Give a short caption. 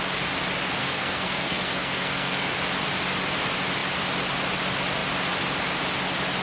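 Aircraft cabin noise in flight: a steady rush of airflow with a constant engine drone.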